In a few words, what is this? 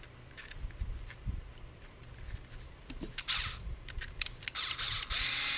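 cordless screwdriver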